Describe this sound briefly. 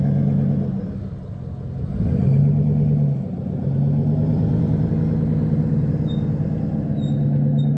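Off-road 4x4 SUV engine revving under load on a muddy track.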